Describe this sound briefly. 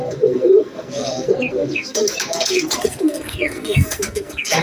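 Many domestic pigeons cooing together in a loft, the calls overlapping without a break, with scattered short higher chirps.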